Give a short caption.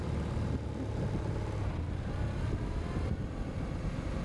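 A motorcycle's engine runs close to the microphone while the bike is ridden at low speed.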